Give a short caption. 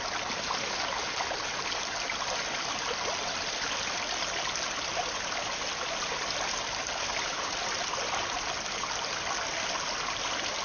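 Small rocky stream running over stones, a steady rush of water.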